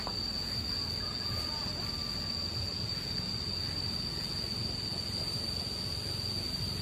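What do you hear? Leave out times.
Insect trilling steadily on one high continuous note over faint outdoor background noise.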